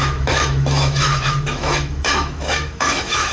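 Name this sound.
spoon stirring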